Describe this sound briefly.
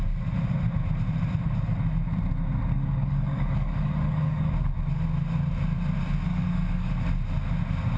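Honda Gold Wing motorcycle cruising at a steady road speed: a constant engine drone mixed with the rush of wind over the bike-mounted camera.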